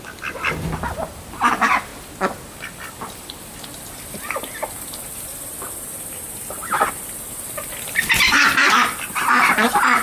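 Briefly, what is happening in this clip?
Domestic ducks quacking in short separate calls.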